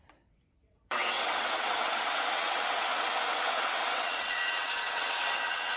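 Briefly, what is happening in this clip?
Corded circular saw cutting into a 2x4 board.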